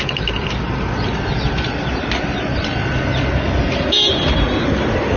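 A single short vehicle horn toot about four seconds in, over steady street background noise.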